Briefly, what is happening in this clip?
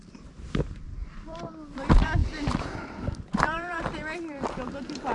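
Footsteps scuffing and crunching on a steep, loose dirt slope, a few sharp steps standing out. Voices talk on and off further away.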